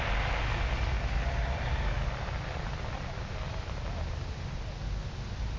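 Fireworks display dying away: a heavy low rumble from the bursts, with a hissing crackle at the start that fades over about two seconds.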